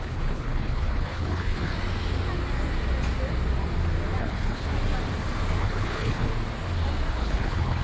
Taipei, Taiwan - Traffic noise
Traffic noise, Sony PCM D50 + Soundman OKM II